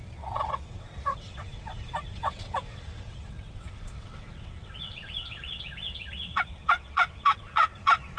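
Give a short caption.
Wild turkey yelping.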